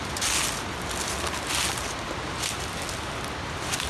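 A few faint crackles and crunches of dry leaves and twigs underfoot, scattered over a steady low outdoor hiss.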